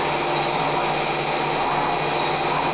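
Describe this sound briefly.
Acra 9x42 knee mill converted to CNC running, a steady motor hum with a constant high whine and only slight changes in the noise now and then.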